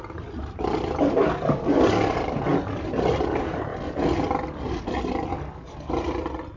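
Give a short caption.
Lion roaring.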